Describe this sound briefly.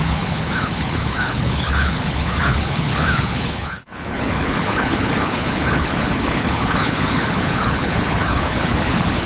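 Wild bird calling outdoors.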